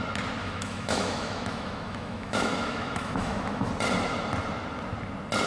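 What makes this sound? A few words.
badminton racket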